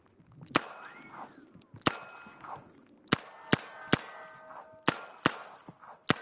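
A Rock Island Armory AL22 .22 LR revolver fires about eight shots at an uneven pace, slower at first and then in quicker pairs. After the shots, struck steel targets ring with a clang that hangs on.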